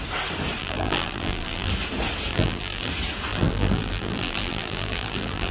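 Heavy hailstorm: hailstones pelting the house's roof and glass doors in a loud, dense, unbroken clatter, with frequent louder individual hits, heard from indoors.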